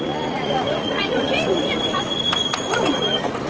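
Background voices and street hubbub. A few sharp clicks of metal spatulas on the steel cold plate of a rolled ice cream machine come about two to two and a half seconds in. A steady high tone holds for about three and a half seconds.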